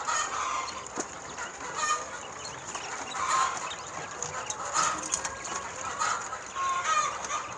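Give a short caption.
A flock of caged farm quail calling.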